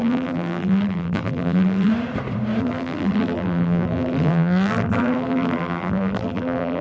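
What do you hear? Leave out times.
Car engines revving hard during tandem drifting, pitch climbing and dropping over and over in quick pulses, with tyre noise underneath.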